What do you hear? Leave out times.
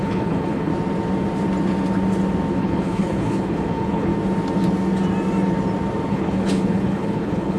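Steady cabin noise of an Airbus airliner on the ground: a low drone with a thin, unchanging whine above it, and a few faint clicks.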